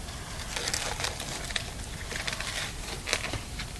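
Plastic wrap crinkling as it is peeled off a foam tray of raw cube steaks, a soft, irregular crackle.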